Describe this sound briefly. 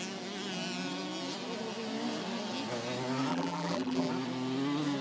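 Two-stroke engines of 65cc mini motocross bikes racing, revving up and dropping back over and over, with several bikes heard at once.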